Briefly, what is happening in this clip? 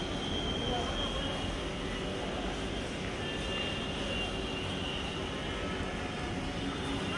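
Dhaka Metro Rail electric train pulling into the platform and braking.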